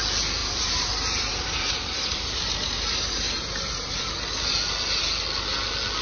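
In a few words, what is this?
angle grinder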